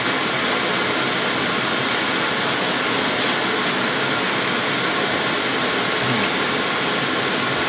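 Steady hiss and hum of a fan running, with a couple of faint clicks about three seconds in.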